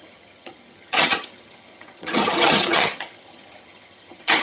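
Mercedes-Euklid model 29 mechanical calculator being cleared by its clearing levers. There is a sharp clack, then a short rattle that ends in a snap as the register wheels spin back to zero, and a last sharp click near the end.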